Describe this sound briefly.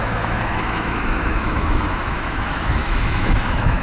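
Road vehicle driving.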